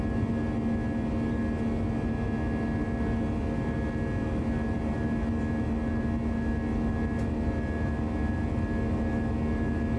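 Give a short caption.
Airbus A320's IAE V2527-A5 turbofan engine heard inside the cabin during the climb after takeoff. It is a loud, steady drone with a strong low hum and a fainter high whine over a broad rumble.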